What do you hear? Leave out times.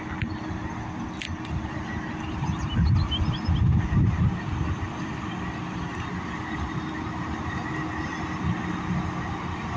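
Steady low drone from a large bulk carrier's diesel machinery as the ship passes close by.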